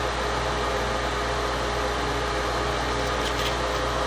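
Steady low hum with an even hiss and no distinct events.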